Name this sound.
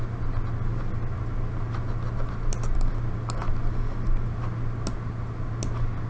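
computer keyboard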